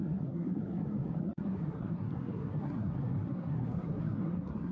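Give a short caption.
Cabin noise of a Boeing 737 airliner: a steady, loud rumble of engines and rushing air, with a few faint clicks.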